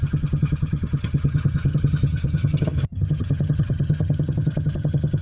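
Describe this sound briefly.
Yamaha LC135 single-cylinder four-stroke engine running at a steady idle through an open Espada aftermarket exhaust, a rapid, even pulsing note with a full, dense sound.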